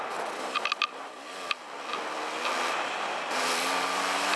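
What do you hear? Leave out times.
Dirt bike engine running under way over rough ground.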